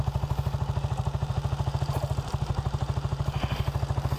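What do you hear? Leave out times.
Small motorcycle engine running at low speed, its exhaust pulsing steadily.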